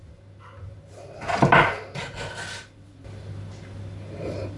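Floured cottage-cheese patties being set into a ceramic frying pan of oil, with one sharp knock against the pan about one and a half seconds in. After it there is only a faint sizzle: the oil is not yet fully hot.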